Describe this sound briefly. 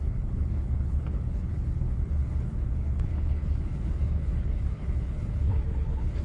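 Stratasys F123-series 3D printer running with a steady low hum and rumble as its heated head starts moving to purge material.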